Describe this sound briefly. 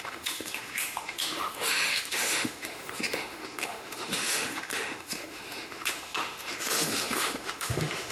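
A person biting and chewing stewed lamb rib meat off the bone, heard close up as a rapid, irregular run of small clicks and smacks.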